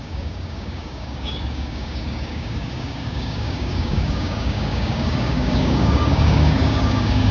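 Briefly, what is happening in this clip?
Angle grinder with its disc grinding steel.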